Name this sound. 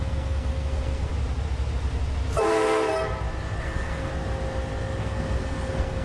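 train horn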